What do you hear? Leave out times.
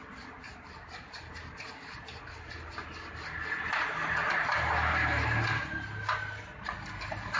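A brush scrubbing the finned cylinder block and cylinder head of a Honda Spacy scooter engine in a metal parts tray, with many scattered clicks and knocks of the metal parts against the tray and spells of scratchy scrubbing.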